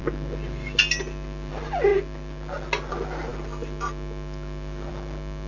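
Steady electrical mains hum, with a few light metallic clicks and taps as metal tongs lift a glowing piece of char out of the stove and set it on a metal sheet.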